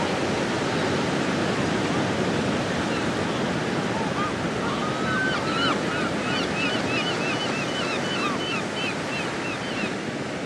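Steady surf-like rushing noise, with a small bird chirping rapidly in short hooked notes from about three and a half to nine and a half seconds in; the whole fades slowly toward the end.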